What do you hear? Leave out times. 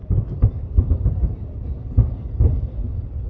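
Distant aerial fireworks shells bursting: a quick, irregular run of booms and crackles.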